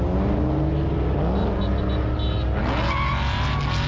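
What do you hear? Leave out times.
Ford F-truck's engine revving hard on a race track.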